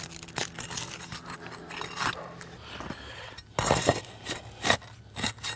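Asphalt roof shingles being lifted and pried up, a scatter of crackles and scrapes with a louder burst about three and a half seconds in.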